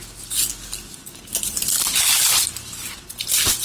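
Rustling swishes of a softbox's white fabric diffuser being unfolded and spread out by hand, the biggest swish about two seconds in, with one sharp click near the end.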